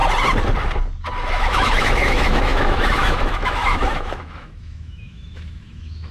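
RC car's motor and gears running hard, with its tyres rolling over grass and dry leaves, heard close up from a camera mounted on the car. The throttle drops briefly about a second in, and the car stops about four and a half seconds in, leaving faint bird chirps.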